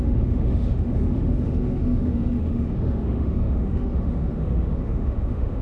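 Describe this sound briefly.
Car engine and tyre rumble heard from inside the cabin while driving.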